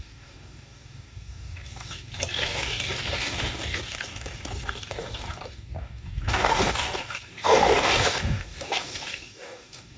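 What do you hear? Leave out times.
Water sloshing and trickling as a metal pan of chopped snake meat is dipped and swirled to rinse it in shallow stream water, with several louder swishes.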